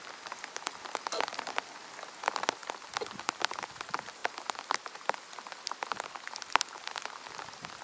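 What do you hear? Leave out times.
Rain falling: a steady patter with many separate drops ticking sharply throughout.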